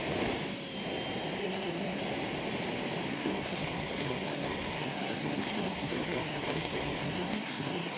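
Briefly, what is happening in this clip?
KJ66 model turbojet running on its first start, a steady rush of jet noise with a high turbine whine.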